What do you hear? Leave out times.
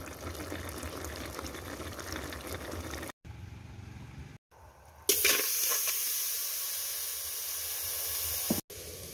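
Pinakbet cooking in an aluminium pot, heard in several short cuts. First the vegetables simmer, with light clinks of a metal ladle against the pot.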